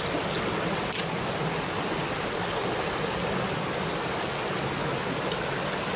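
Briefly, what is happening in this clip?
Steady rush of a woodland creek.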